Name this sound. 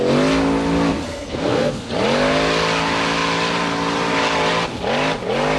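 race car engine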